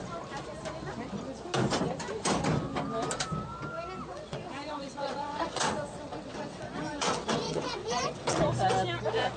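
People talking, punctuated by several sharp knocks and clunks; a low steady hum comes in near the end.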